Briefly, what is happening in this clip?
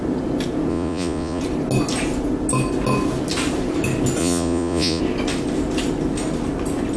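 Metal fork clinking and scraping against a plate while salad is eaten: scattered sharp clicks.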